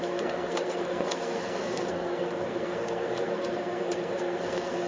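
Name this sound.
hum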